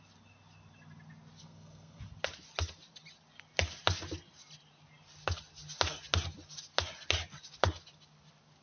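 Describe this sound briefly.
Punches from 16 oz boxing gloves landing on a stack of rubber tires: sharp thuds in quick combinations of two to several hits.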